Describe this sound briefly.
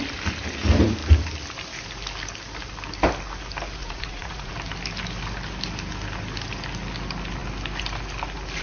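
Batter-coated chicken pieces deep-frying in hot oil, a steady crackling sizzle like light rain.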